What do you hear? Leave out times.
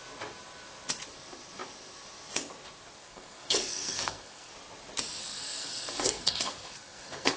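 Automated belt-conveyor production line running: workpiece carriers clatter along the conveyor and knock against stops, with many sharp mechanical clicks. Short hisses of air come and go over a faint steady motor hum.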